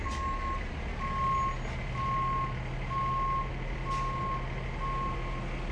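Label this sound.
backup alarm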